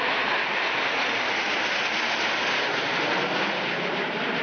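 A formation of nine Canadair CT-114 Tutor jet trainers passing overhead, a steady loud rush of their turbojet engines.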